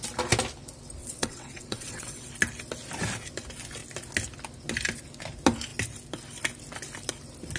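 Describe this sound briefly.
Fork stirring and clinking in a mixing bowl of beaten eggs, chopped penne, diced cured meats and cheese.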